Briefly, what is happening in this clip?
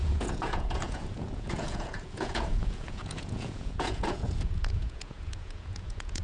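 Hatchet striking firewood on a log stump: several separate sharp knocks as kindling is split.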